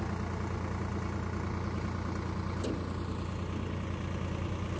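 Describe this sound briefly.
Sonalika Sikandar DI 50 RX tractor's 52 hp diesel engine running steadily.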